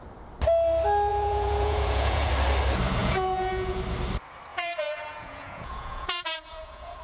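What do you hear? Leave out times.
A string of different UK diesel locomotive horns, cut one after another, mostly two-tone horns sounding alternating high and low notes.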